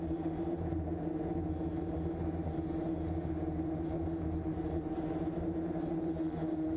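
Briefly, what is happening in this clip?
DJI Flame Wheel F550 hexacopter's six electric motors and propellers humming steadily in hover, heard from the camera on board, the pitch wavering slightly as the throttle adjusts.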